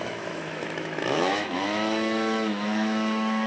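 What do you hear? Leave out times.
Extreme Flight Extra NG 91" RC aerobatic plane with a GP 76 engine flying overhead.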